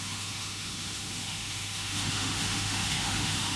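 Bacon and broccoli sizzling faintly in oil in a frying pan, a steady hiss that gets a little louder about two seconds in.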